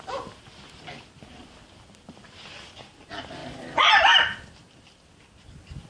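Puppies barking: a pair of short yaps about three and a half seconds in, with a few fainter yips before them.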